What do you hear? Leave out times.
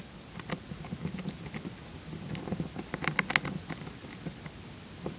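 Dwarf hamster gnawing a shelled peanut: faint bursts of small, rapid crunching clicks that come and go.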